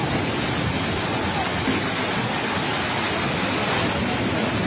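A loud, steady rushing roar of noise with faint shouting voices in it.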